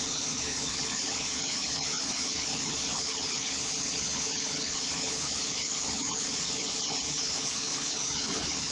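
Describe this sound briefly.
Pressure washer running and spraying a jet of water onto a stainless-steel machine: a steady motor hum under the hiss of the spray, starting abruptly.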